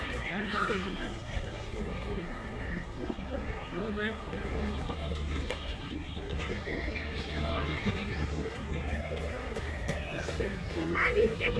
Maribor, Mestni park - playground
whitsunday ambience in Mestni park
(tech: SD702, AT BP4025)
Maribor, Slovenia